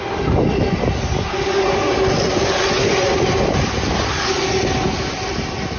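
JR East E491 'East i-E' track-inspection train running through the station close by. It makes a rumble and clattering from the wheels on the rails, strongest about half a second in, with a steady hum as the cars pass. The sound eases off slightly as it moves away near the end.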